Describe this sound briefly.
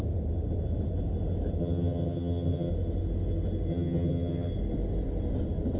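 Diesel locomotives of an Indian Railways train passing close by, a loud, steady, deep engine rumble.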